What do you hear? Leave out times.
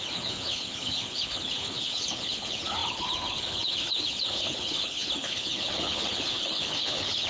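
A crowd of newly hatched chicks peeping without pause, a dense chorus of short, high cheeps, with a couple of lower calls now and then.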